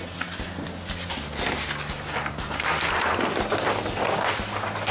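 Large flip-chart paper sheets rustling and crackling as a page is lifted and turned over the top of the pad, a scatter of short crackles mostly in the middle, over a steady low hum.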